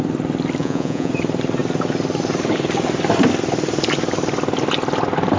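Small boat engine running steadily with a fast, even beat.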